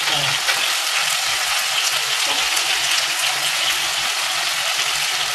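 Food sizzling steadily in hot oil in a frying pan on the stove, with faint small crackles.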